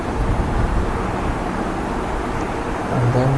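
Steady low rumble and hiss of background noise, with a short hummed voice sound near the end.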